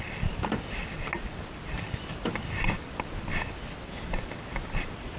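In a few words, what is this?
footsteps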